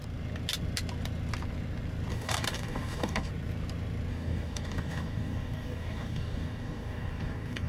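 Small clicks and a brief light rattle as multimeter test probes and their leads are handled and touched to the terminals of LiFePO4 battery cells, over a steady low hum.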